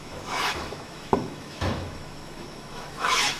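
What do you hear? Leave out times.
A gloved hand scraping and tossing a heap of chopped onion, pepper, spice and walnuts across a cutting board.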